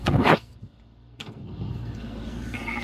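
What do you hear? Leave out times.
Steady low hum of an engine running nearby.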